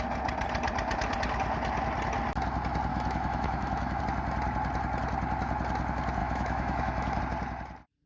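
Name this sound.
diesel engine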